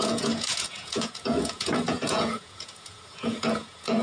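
A spatula clicking and scraping on a dosa griddle in short irregular knocks as ghee-fried plantain slices are turned.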